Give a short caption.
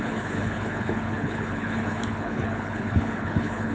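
Milk heating near the boil in a stainless steel pot: a steady hiss over a low hum. A few sharp metallic clinks.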